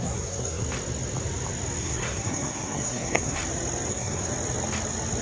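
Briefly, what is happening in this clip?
Insects trilling in one steady, high, continuous tone over a low rumble.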